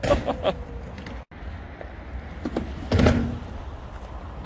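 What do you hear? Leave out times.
Skateboard wheels rolling on concrete, with a steady rolling noise broken by sharp knocks and clacks of the board hitting the ground.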